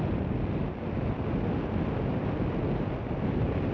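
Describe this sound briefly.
Steady wind rush over the microphone of a camera moving along a road, mixed with road noise.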